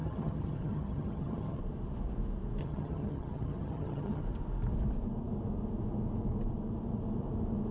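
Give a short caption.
Car being driven: steady low road and engine noise heard from inside the moving car, with tyre rumble filling the low end.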